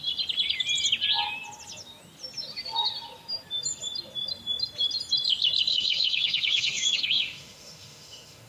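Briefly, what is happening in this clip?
Farmyard ambience: many small birds chirping busily and continuously.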